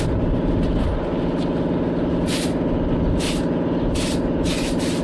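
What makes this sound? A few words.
spray gun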